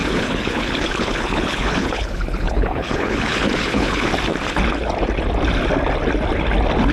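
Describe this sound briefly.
Underwater water noise from a camera held just below the surface.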